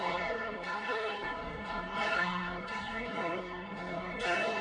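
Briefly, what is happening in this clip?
Church bells pealing.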